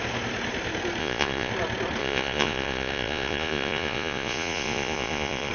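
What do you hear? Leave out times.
Farm tractor engines running at low speed as tractors pulling trailers roll slowly past.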